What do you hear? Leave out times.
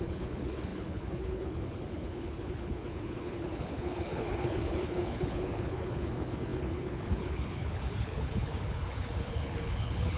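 Boeing 747-8's four GEnx engines spooling up to takeoff thrust.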